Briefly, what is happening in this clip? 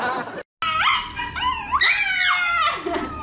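Shiba Inu howling and yelping while its paw is held, in a run of shrill cries that slide up and down in pitch.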